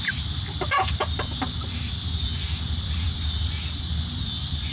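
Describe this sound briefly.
Young Silkie chickens at a feeder.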